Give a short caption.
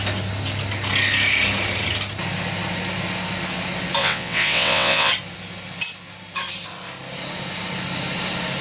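Metal-spinning lathe running with a steady hum while a hand-held steel tool scrapes and presses against a copper goblet blank turning on the mandrel.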